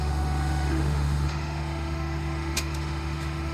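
Truck diesel engine running steadily, powering a boom truck's crane as it lifts a boat on its trailer, with a faint steady whine over the low rumble. One sharp click near the end of the third second.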